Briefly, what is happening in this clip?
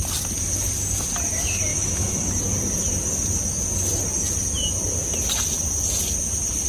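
Steady high-pitched drone of insects in the hillside vegetation over a low rumble, with faint footsteps on wet dirt steps.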